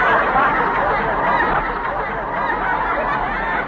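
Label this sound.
audience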